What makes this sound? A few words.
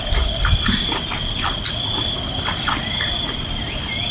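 insects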